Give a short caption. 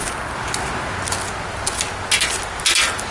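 A blue jay at a wooden platform feeder.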